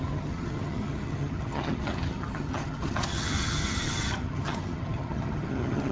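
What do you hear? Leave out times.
Linde H70T forklift's LPG engine running as the truck drives and manoeuvres.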